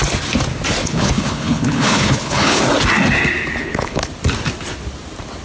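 Handling noise as a camera is moved and repositioned: scattered rustles and knocks, with a sharp click about three and a half seconds in and another near the end.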